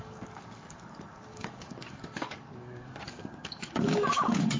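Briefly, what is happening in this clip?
Scattered light clicks and clacks of small wheels on concrete.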